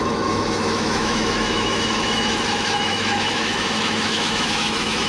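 Large stationary band saw running and cutting through a thick block of timber: a steady machine hum, with a higher whine from the blade in the wood joining about a second in.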